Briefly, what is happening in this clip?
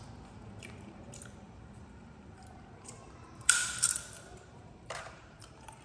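Young macaque biting into and chewing a guava: faint wet crunching and smacking.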